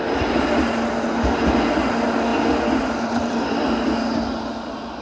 Soundscapes > Urban
ratikka14 copy
traffic, tram, vehicle